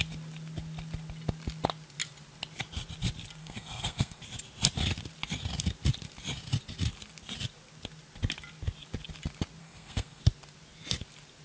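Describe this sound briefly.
Small plastic spatula scraping and crumbling pressed powder eyeshadow out of its plastic compact, with many sharp clicks and taps of plastic on plastic.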